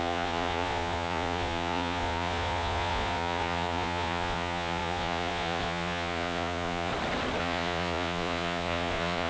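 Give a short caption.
Steady rushing noise, even throughout, with a faint slowly wavering tone running through it.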